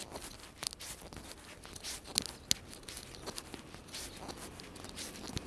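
Footsteps of a person walking on a paved sidewalk, mixed with irregular sharp clicks and rustling. Near the end, the low rumble of an approaching train begins to rise.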